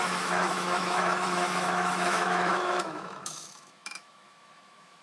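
Benchtop drill press running with a Forstner bit boring a hole through a wooden board, then switched off about three seconds in and winding down. Two brief clicks follow.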